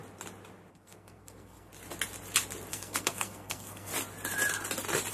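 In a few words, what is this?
plastic wrap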